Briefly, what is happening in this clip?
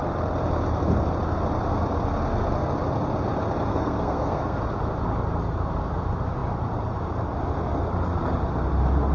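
City street traffic: motor vehicles running and passing, with a steady low engine rumble that rises and falls.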